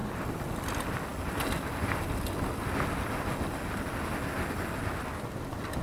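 Wind buffeting a mountain bike's on-board action camera microphone, over the rumble of knobby tyres rolling fast down a dry dirt trail, with a few short clicks and rattles from the bike over bumps.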